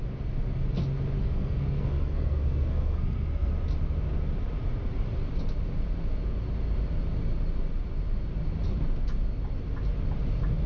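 Scania K360iB bus's five-cylinder diesel engine running steadily on the road, heard from inside the bus as a low drone with road noise. A few sharp clicks and rattles cut through it.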